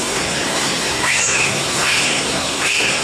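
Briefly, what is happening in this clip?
Birds calling in the canopy.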